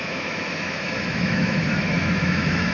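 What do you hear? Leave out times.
Hako Sweepmaster B 1200 RH battery ride-on sweeper working over brick paving.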